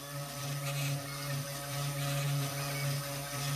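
3018 PRO desktop CNC engraver milling MDF with a 3 mm ball end mill: its spindle and stepper motors run with a loud, steady low hum that swells and eases as the tool moves along the path.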